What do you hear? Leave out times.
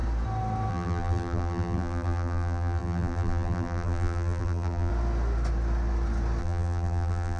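John Deere X585 garden tractor's engine running steadily under load while it pushes snow with its front blade, a loud even rumble with a constant hum.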